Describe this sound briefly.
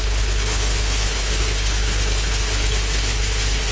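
Steady background hiss with a constant low electrical hum from the recording microphone; no other sound.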